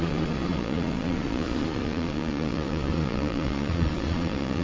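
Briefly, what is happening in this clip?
Volvo FE 320 truck's diesel engine running steadily to drive the Hiab crane's hydraulics while the crane boom moves.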